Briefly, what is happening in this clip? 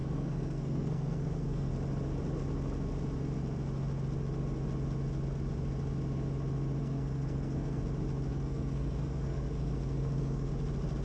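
Helicopter running steadily, its engine and rotors giving a loud, even hum with a strong low drone.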